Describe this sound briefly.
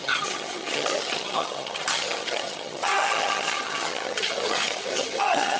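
Doubles badminton rally: repeated sharp cracks of rackets striking the shuttlecock, the hardest smashes like a pistol shot, with voices between the strokes.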